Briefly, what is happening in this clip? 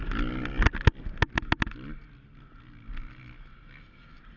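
Motocross bike engine heard from an on-bike camera, revving up and down as the rider works the throttle around the track.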